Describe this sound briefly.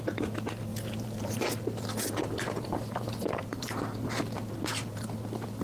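Close-miked eating of a soft chocolate cream layer cake: irregular wet bites, chewing and mouth clicks. A steady low hum runs underneath.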